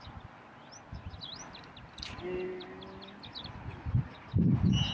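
Small birds chirping and twittering in quick short high notes, with one low, steady cooing note about halfway through. Near the end, a burst of louder low thumping noise.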